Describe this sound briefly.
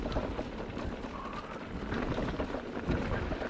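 Specialized Kenevo e-mountain bike rolling over a rough trail: tyres on stones and dirt, with the bike rattling and knocking.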